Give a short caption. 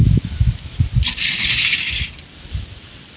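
Plastic brick-built toy car handled on a plastic plate.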